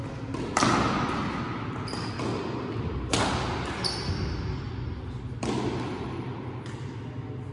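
Badminton rackets striking a shuttlecock during a rally: three loud, sharp hits about two and a half seconds apart, each echoing in the hall, with lighter hits between them. Two short high squeaks of shoes on the court floor come midway.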